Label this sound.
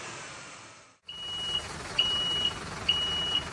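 vehicle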